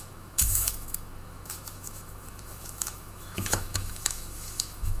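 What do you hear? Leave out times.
Trading card packaging and cards being handled: soft rustling and small clicks, with a few short sharp tearing noises.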